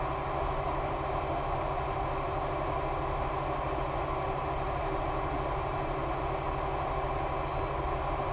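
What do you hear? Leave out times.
Electric motor and propeller of an RC plane running at steady cruise throttle: a constant drone of several held tones over a hiss of rushing air, heard from on board in flight. The motor is an E-flite Power 10 brushless outrunner turning an 11x7 APC propeller.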